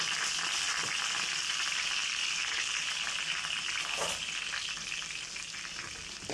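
Spatchcocked chicken frying in butter in a pan, a steady sizzle that slowly fades. Two light clicks, about four seconds in and near the end.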